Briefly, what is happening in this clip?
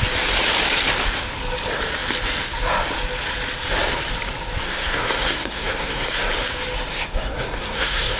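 Mountain bike tyres rolling over a thick layer of dry fallen leaves: a continuous crunching rustle that swells and fades, with a couple of low thumps from bumps in the trail.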